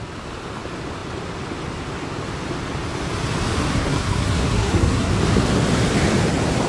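Ocean surf: a steady wash of breaking waves that swells louder through the second half.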